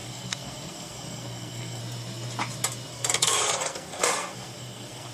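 Metal tools and parts clinking and rattling on a workbench in a few short clatters in the second half, over a steady low electrical hum.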